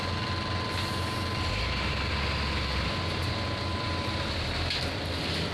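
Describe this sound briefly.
Diesel engines of a Hitachi crawler excavator and a truck running steadily while the excavator loads onto the flatbed.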